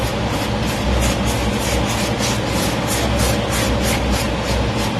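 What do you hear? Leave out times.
Hand-sanding a 3D-printed helmet coated in dried wood filler with folded sandpaper.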